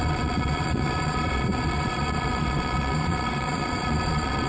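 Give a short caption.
DJI Phantom quadcopter's motors and propellers spinning at idle on the ground, a steady hum of several high tones, with gusts of wind rumbling on the microphone.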